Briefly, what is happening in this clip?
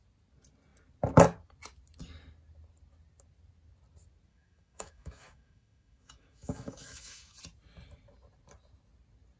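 Scissors snipping through sticker paper: a handful of separate sharp snips.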